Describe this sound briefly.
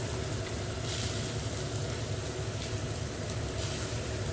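Sliced onions sizzling in hot oil in a non-stick pot, a steady frying hiss that swells briefly a few times, with a few light taps as coarsely ground coconut is knocked out of a steel bowl into the pan.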